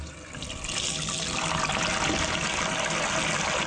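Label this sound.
pouring water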